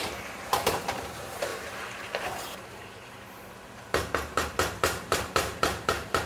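A metal kitchen utensil knocking against a cooking pot: a few scattered knocks, then, about four seconds in, a quick, even run of knocks at about four a second.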